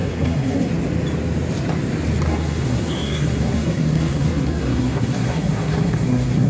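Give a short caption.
Steady low rumble of nearby street traffic engines. Over it, scattered sharp clicks and scrapes of a metal ladle and sieve working kernels through hot roasting sand in an iron pan.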